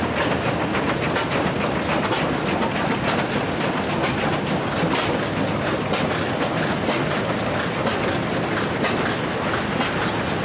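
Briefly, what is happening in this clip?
Vintage farm tractors running at low speed as they drive past in a line, a steady mix of engine noise.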